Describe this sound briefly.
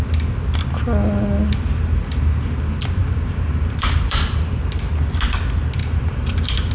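Computer keyboard keys and clicks tapped at an irregular pace as the user works, over a steady low background hum.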